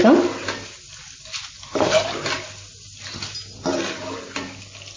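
A metal spatula stirring in a wok of hot oil, with a few scattered scrapes and clinks against the pan and a wire strainer, over a faint sizzle of frying.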